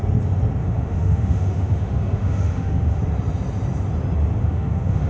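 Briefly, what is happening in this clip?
Vehicle cabin noise while driving slowly: a steady low rumble of engine and tyres on the road.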